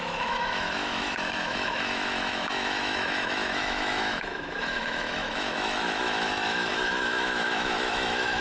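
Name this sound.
RC car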